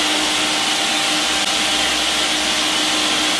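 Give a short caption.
Countertop blender running steadily at high speed, puréeing soaked California chiles in water into a red salsa. It is a loud, even motor whir with a constant hum.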